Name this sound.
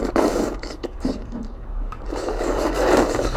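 noodle slurping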